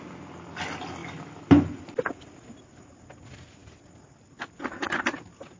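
Water pouring from a jug and a bowl into a pan of sugar for syrup. A sharp knock comes about one and a half seconds in. Later a few light clinks and scrapes of a plastic spoon stirring the sugar water in the pan.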